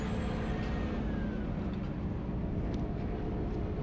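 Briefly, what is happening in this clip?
Massey Ferguson farm tractors' diesel engines running steadily, with a constant whine over the engine note.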